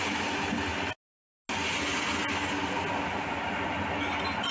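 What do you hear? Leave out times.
A steady mechanical hum, with a hissing sizzle over it from a garlic-and-cumin tempering in hot oil in a steel kadai on a gas burner.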